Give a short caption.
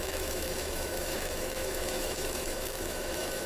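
Stick-welding arc from a Nanya mini inverter welder burning a 2.5 mm electrode into steel plate: a steady hiss.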